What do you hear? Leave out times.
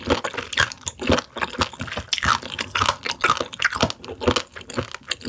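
Close-miked chewing of a mouthful of raw warty sea squirt.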